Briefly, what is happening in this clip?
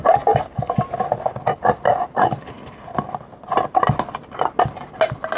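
The lever-type tin opener of a British army clasp knife biting its way around the rim of an empty, dented steel tin. It gives rapid, irregular metallic clicks and scrapes over a steady ringing note.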